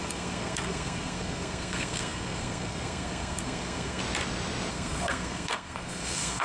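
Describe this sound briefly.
Small sampler parts and seal rings being handled and set down on a tabletop: a few faint clicks.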